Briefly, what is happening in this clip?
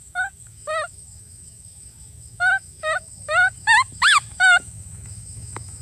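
Baby macaque calling.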